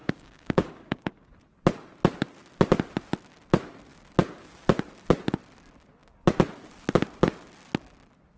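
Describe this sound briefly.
Consumer firework batteries (cakes) firing.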